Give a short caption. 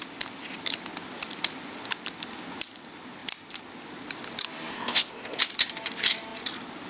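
Plastic wrapping crinkling in many irregular sharp crackles as it is peeled off a new wristwatch by hand.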